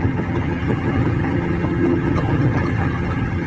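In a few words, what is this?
washing machine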